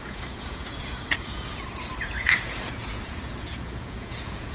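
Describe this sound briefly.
Sharp clicks over a faint steady background hiss.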